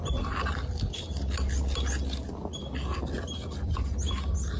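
A utensil stirring pancake batter in a bowl, with irregular scraping and light clicks against the bowl.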